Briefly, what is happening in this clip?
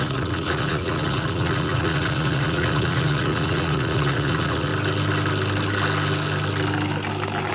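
Washing-machine water pump's small electric motor running with a steady hum, pumping soapy water through a hose with water rushing and splashing. It runs normally after its broken coil winding was repaired.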